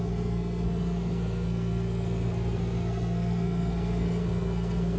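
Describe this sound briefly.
A sailboat's inboard engine running steadily under way, a constant hum that holds the same pitch throughout.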